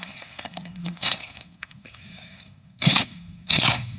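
Cordless drill spinning a Remington Rodeo chainsaw's engine through a socket set into the starter pulley, standing in for a broken pull starter: two short, loud bursts of cranking in the last second and a half, with a third starting at the very end, after some faint rustling.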